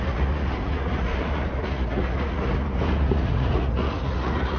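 Steady low rumble of busy city street traffic.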